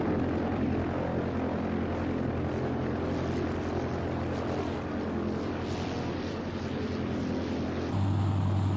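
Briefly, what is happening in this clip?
Propeller aircraft's piston engine running steadily.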